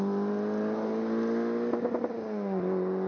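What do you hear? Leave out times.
Peugeot 106 rally car engine revving hard as it accelerates away, pitch climbing.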